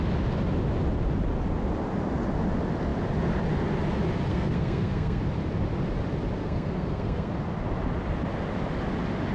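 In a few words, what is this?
ocean waves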